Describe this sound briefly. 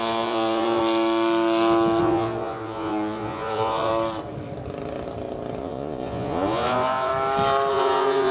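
55cc two-stroke gas engine of a large radio-control Extra 300 running in flight.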